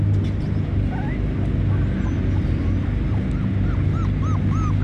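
Pembroke Welsh corgi puppy whimpering: short high whines, two or three a second, coming more often and louder toward the end.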